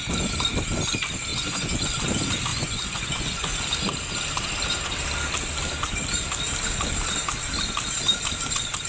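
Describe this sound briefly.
Horse's hooves clip-clopping steadily on the road as it pulls a cart.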